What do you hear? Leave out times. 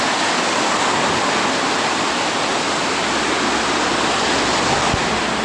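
The Lütschine, a mountain river swollen in flood, rushing loudly and steadily over its rapids.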